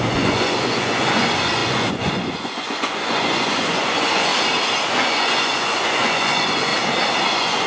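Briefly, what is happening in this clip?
A JR Freight EF210 electric locomotive hauling a long container freight train approaches and passes at speed.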